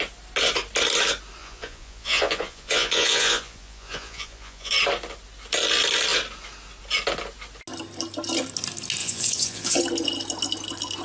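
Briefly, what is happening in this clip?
A stainless steel pet bowl clattering and scraping on a wooden floor in a string of short, irregular bursts.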